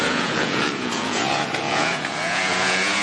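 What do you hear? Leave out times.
Several dirt bike engines revving and accelerating around a muddy grasstrack, their pitch repeatedly rising and falling as they shift, with more than one bike running at once.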